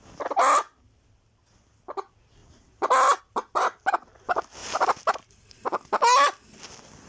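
Naked-neck hen clucking and calling: a run of about a dozen separate clucks, with louder, longer calls about half a second in, around the middle, and near the end.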